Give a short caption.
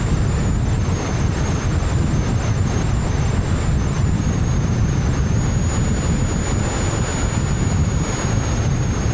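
Wind buffeting the microphone of an action camera mounted on the outside of a moving car, with the car's tyre and road noise underneath. A thin high whistle wavers in pitch throughout.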